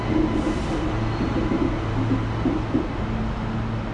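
Steady running noise inside a moving electric suburban train: a rumble of wheels on track with a steady low hum.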